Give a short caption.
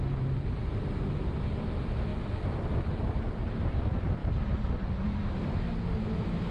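A bass boat's 250 hp outboard running at speed, with the hull rushing through the river water and wind buffeting the microphone. The sound is loud and steady.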